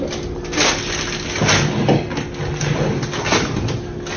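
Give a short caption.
Kitchen handling sounds: scattered clicks and knocks of containers and utensils being moved.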